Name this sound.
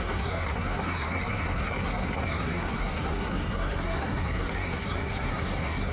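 bulldozer engine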